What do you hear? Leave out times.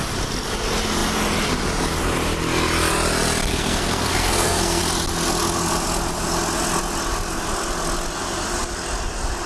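Wind rumbling over the microphone of a camera on a moving bicycle, mixed with road traffic.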